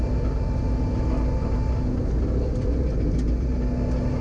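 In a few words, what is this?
rally car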